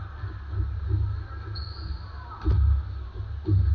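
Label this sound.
basketball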